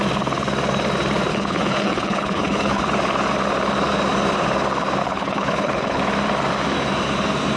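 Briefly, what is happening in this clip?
Airbus Helicopters AS350B3 Ecureuil's single turboshaft engine and three-blade main rotor running at flight power as it hovers and descends to land, with a steady high whine over the rotor noise.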